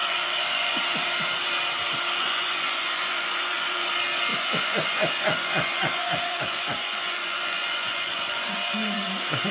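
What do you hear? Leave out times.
Corded electric floor cleaner running: a steady motor hum under a rush of air.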